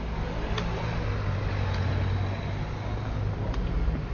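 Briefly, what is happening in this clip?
Outdoor street ambience on a village road: a steady low rumble.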